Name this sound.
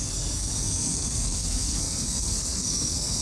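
insects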